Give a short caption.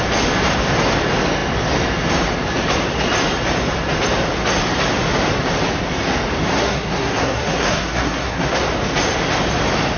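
Passenger train moving along a station track.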